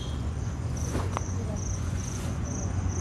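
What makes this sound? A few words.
cricket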